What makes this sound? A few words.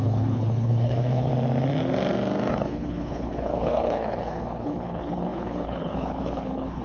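car engine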